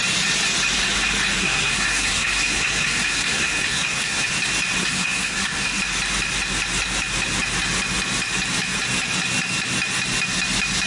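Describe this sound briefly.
Water-bottle line machinery running: bottle conveyor and rotary labeling machine, with a fast, even clatter over a steady hiss, a high whine and a low hum.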